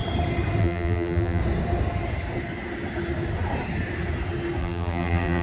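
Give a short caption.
Empty intermodal flatcars and well cars of a freight train rolling past close by: steady wheel-on-rail noise with clanking and short, high wheel squeals.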